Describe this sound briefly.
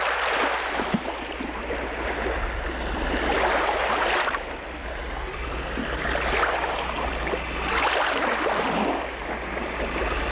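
Sea waves washing in and drawing back.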